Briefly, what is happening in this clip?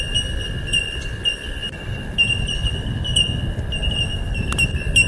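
Continuous insect chorus: a steady high-pitched trill with a fainter steady tone beneath it, broken by scattered sharp clicks.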